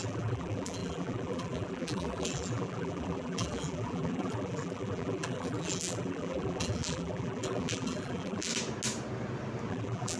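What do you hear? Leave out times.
Peanuts being dry-roasted and stirred with a spoon in a pan: irregular clicks and scrapes of the spoon and the nuts against the pan, a few of them louder, over a steady low hum.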